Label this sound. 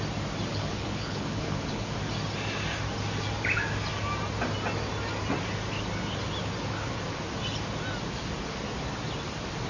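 bird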